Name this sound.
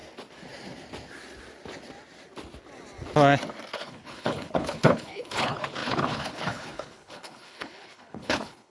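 sled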